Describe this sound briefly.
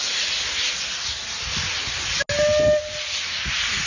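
A Bulleid steam locomotive hisses loudly, blowing steam at track level from its open cylinder drain cocks in uneven surges as it moves off slowly.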